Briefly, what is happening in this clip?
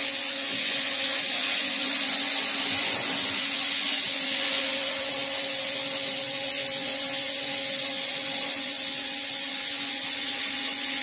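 Oxy-fuel cutting torch on a CNC torch table hissing steadily as it cuts steel plate, with a machine whine underneath whose higher tones come and go as the gantry moves.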